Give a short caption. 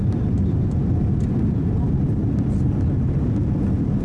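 Cabin noise of a Boeing 787-9 taxiing: a steady low rumble from its engines at low thrust and the aircraft rolling on the ground.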